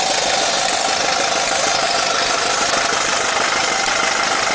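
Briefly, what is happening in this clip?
Miniature model traction engine running steadily, its engine knocking at a fast, even beat.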